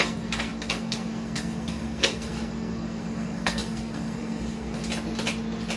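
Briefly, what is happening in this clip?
Irregular light clicks and scrapes of kitchen utensils working over a mixing bowl while cream cheese and condensed milk go in, with a steady low hum underneath.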